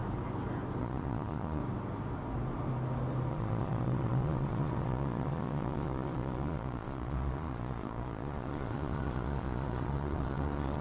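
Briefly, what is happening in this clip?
Car engine droning steadily with tyre and road noise, heard from inside a car cruising at highway speed.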